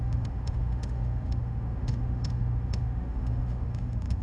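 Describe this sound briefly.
Steady low drone of servers in a computer room, with computer keyboard typing in irregular runs of key clicks.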